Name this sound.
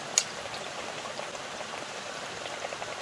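utensil clink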